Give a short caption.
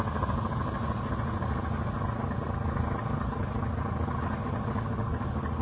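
Steady low drone of a passenger river launch's engine running under way, with the rush of water along the hull.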